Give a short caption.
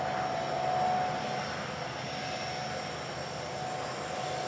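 Heavy freight train led by SCT-class and CSR-class diesel locomotives rounding a curve, engines running under a steady squeal of wheel flanges against the rail.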